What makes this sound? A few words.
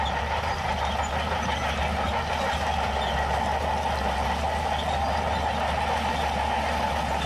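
bulldozer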